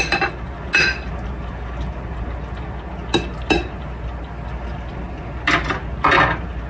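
Metal spatula clinking and scraping against a glass baking dish and a plate while a slice of meatloaf is served: about six separate clinks, the sharpest about half a second in, the last two longer scrapes.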